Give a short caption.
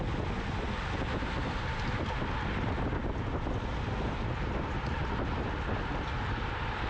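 Wind rushing over the microphone of a camera carried on a road bicycle ridden at speed: a loud, steady roar of wind noise with no pauses.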